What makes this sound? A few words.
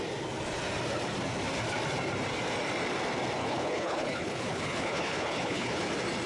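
freight train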